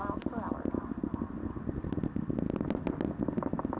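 Space Launch System rocket's low rumble with dense, irregular crackling, its two solid rocket boosters and four RS-25 core stage engines firing during ascent. The crackling grows stronger in the second half.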